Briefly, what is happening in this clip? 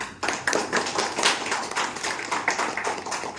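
Applause from a small audience.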